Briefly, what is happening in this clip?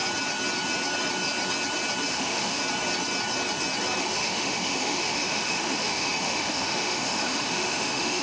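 Machinery of a drip-irrigation pipe production line running.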